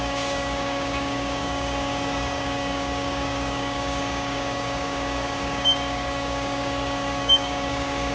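Steady electrical hum from a powered-up Haas VF-2SS CNC vertical machining center, with several steady tones, its spindle not yet running. Two short high beeps from the control keypad sound about five and a half and seven seconds in.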